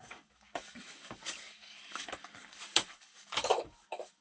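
Scattered light clicks, knocks and paper rustles from a build manual and parts being handled on a workbench, with a slightly louder short sound about three and a half seconds in.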